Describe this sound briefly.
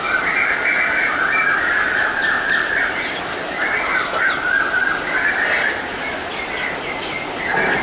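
A small flock of house sparrows chirping and chattering in quick, overlapping calls, coming in several stretches with short pauses between.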